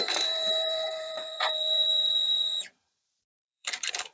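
Suzuki Hayabusa's electric fuel pump priming at key-on: a steady high buzzing whine for just under three seconds that then cuts off. A few short clicks follow near the end.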